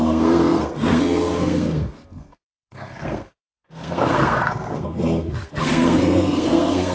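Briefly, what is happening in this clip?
Bear roaring.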